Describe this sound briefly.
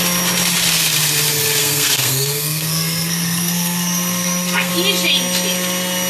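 Electric juicer's motor running steadily.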